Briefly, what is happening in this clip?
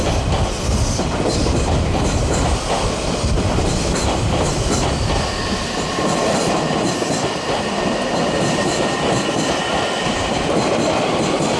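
Electric train running past with the whine of its VVVF inverter and traction motors shifting in pitch.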